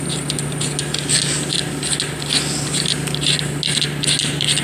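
Metal parts of a disassembled oil catch can clicking and rattling as they are handled: irregular light taps and clicks, coming more often from about a second in.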